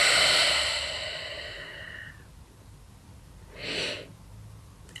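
A woman's long breath out, a sigh that fades over about two seconds, then a short breath in about four seconds in.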